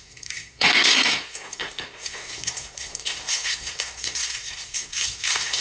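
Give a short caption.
Hands opening a Shopkins blind bag and handling the small plastic toy pieces inside: crinkling wrapper and a long run of light clicks and clatters.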